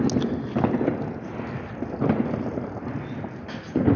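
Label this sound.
handling noise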